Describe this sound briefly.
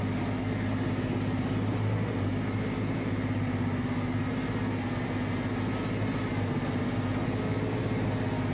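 Liebherr R 964B crawler excavator's diesel engine running steadily, heard close up at the engine compartment.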